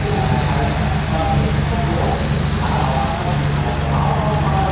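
Small pickup truck's engine running at low speed, a steady low hum, with faint indistinct voices of workers calling now and then.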